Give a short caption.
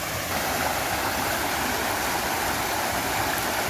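Mountain stream running over rocks.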